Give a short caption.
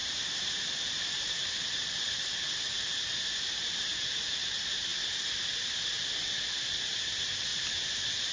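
Insects buzzing in a steady, high-pitched chorus.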